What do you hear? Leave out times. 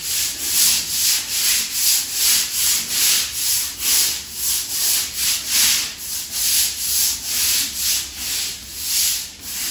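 Stiff plastic-bristled broom scrubbed back and forth over a wet tiled floor.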